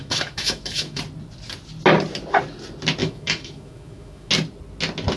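Tarot cards being shuffled and cut into piles: a string of short taps and slaps, the loudest about two seconds in, with a brief lull a little before the end.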